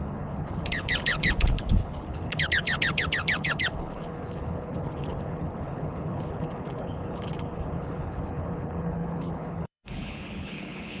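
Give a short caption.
Slate-colored dark-eyed junco giving repeated short, high chip notes.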